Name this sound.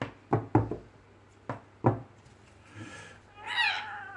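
lory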